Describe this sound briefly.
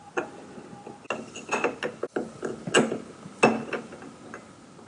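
Small irregular metallic clicks, clinks and knocks as a screwdriver and hands work the brake springs and brake band of a Revox B77 reel-to-reel's tape transport.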